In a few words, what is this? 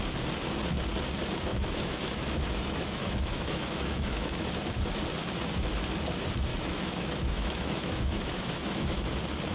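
rain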